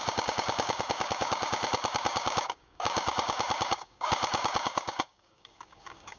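Airsoft STG 44 replica firing on full auto: a long burst of rapid, evenly spaced shots, then two shorter bursts of about a second each.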